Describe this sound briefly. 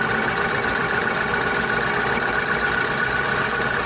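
Colchester Student lathe running under power, its four-jaw chuck spinning a metal plate while a cutting tool faces off the surface, giving a steady whine with the noise of the cut.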